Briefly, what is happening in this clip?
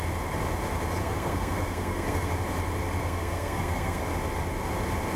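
Cessna 172's piston engine and propeller running steadily in flight on approach, a constant low drone heard from inside the cabin.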